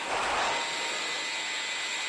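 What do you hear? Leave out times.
Onboard audio of an electric FPV model plane in flight.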